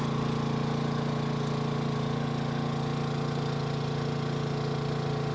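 Generator running with a steady, unchanging engine hum.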